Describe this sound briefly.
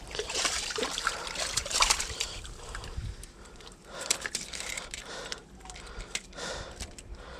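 A spinning reel being cranked to bring in a hooked fish, with water splashing and sloshing against the rocks. Wind rumbles on the microphone throughout.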